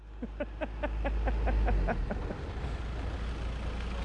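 Low rumble of a vehicle moving slowly along a concrete-slab road, fading in at the start. For the first two seconds a fast, even run of short squeaky chirps, about six a second, rides over the rumble.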